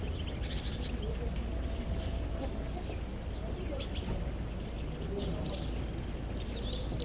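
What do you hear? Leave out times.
Domestic chicks peeping in short, high chirps scattered throughout, with a few lower drawn-out calls, over a steady low background rumble.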